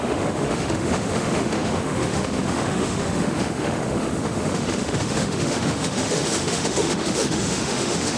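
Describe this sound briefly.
CH-53E Super Stallion heavy-lift helicopter's rotor and turbine engines running steadily as it approaches and hovers low.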